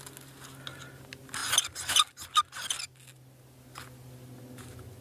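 Ferrocerium rod scraped hard with a steel striker over wood shavings to throw sparks: four quick rasping strikes about one and a half seconds in, then two faint clicks.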